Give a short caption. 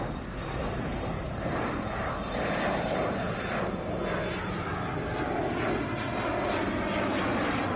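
Jet airliner's engines passing close by.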